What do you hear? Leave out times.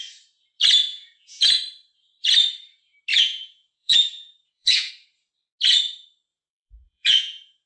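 Budgerigar chirping: short, sharp single calls, each brief and separate.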